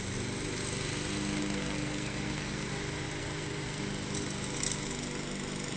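A steady low engine hum, with faint hiss and a couple of faint high ticks near the five-second mark.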